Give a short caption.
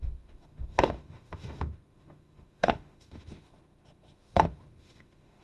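Small cardboard trading-card boxes being set down and stacked on a playmat by gloved hands: a series of sharp knocks, about five loud ones, with lighter taps between.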